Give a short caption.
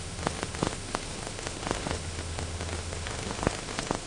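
Crackle and hiss of old-recording surface noise: a steady hiss with many scattered clicks and pops over a low, steady hum.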